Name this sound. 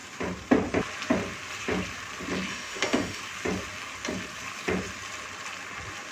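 frying food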